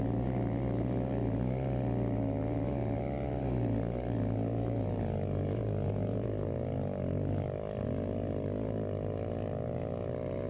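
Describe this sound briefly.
Motorcycle engine running under load up a dirt climb.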